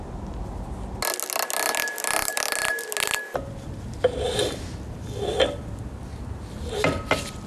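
A seized piston grating against its cylinder bore as it is worked loose, with a rasping scrape of about two seconds from about a second in and a brief squeal within it. A few shorter scrapes and a sharp click follow.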